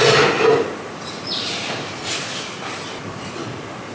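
Decorative ornaments knocking and clunking against a wooden shelf as they are handled and set down, a short clatter in the first second with the sharpest knock just before a second in, then a few faint rustles.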